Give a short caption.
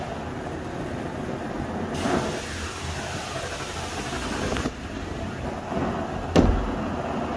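Carpet extraction wand working a carpet: a steady suction roar.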